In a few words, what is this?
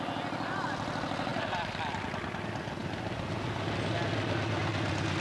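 motorcycle engine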